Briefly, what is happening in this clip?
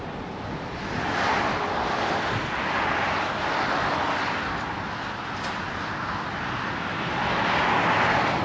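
Car driving, with steady road and wind noise and louder swells of rushing sound.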